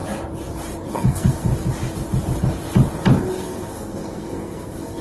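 Soft low taps, about five a second for a second and a half, then two sharper knocks a third of a second apart: handling noise.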